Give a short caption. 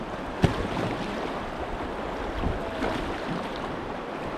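Fast river current rushing and lapping around a whitewater kayak, with the splash of paddle strokes and a few sharp knocks.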